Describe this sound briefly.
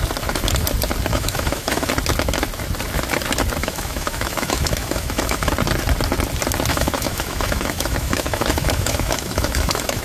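Heavy rain drumming on a shelter overhead: a dense, irregular patter of drops that keeps on steadily.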